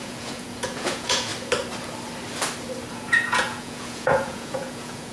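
Light, scattered clicks and rustles of badminton string being woven through the main strings and drawn through the racket, with a faint steady hum underneath.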